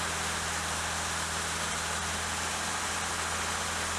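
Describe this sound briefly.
A narrow-gauge railway locomotive standing with a steady low engine drone under a constant hiss.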